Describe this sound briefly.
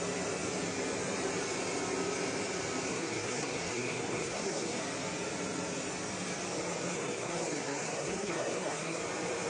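Handheld gas blowtorch burning steadily as it is played over a hanging carcass to singe off the hair.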